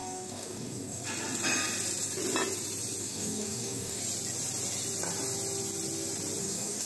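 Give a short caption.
Diced vegetables frying in a hot oiled pan on a gas range.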